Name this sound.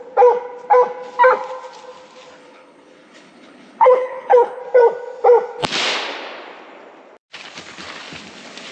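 dog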